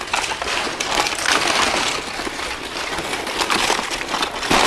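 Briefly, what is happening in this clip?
Paper bags rustling and crinkling as a tied bundle of them is handled.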